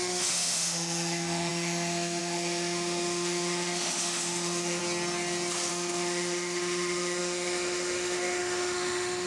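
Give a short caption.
1974 Wayne wood chipper running steadily at speed, with a short crackling burst each time branches are chipped, several times.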